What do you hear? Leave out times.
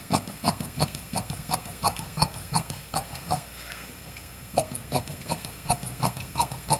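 Fabric shears cutting along a strip of rayon cloth.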